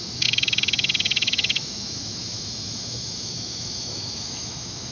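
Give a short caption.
Insects trilling: a steady high chorus throughout.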